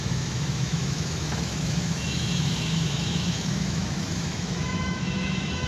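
A steady low rumble, with faint drawn-out high tones about two seconds in and again near the end.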